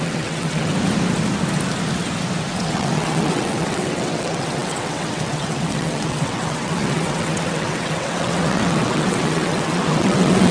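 Steady, dense rushing of water with a low rumble underneath, cutting in and out abruptly and growing a little louder near the end.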